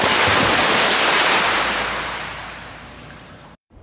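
A wave breaking and washing back: a rush of surf noise that comes in suddenly, then fades away over about three seconds and cuts off just before the end.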